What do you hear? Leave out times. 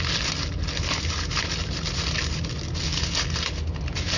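Plastic masking sheet crinkling and painter's tape being pulled off as a guitar body is unmasked after spray painting, with a steady low hum underneath.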